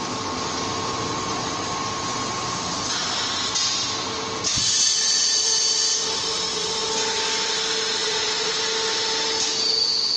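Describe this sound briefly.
Paper-pulp egg tray forming machine running: a dense steady mechanical noise with a steady hum.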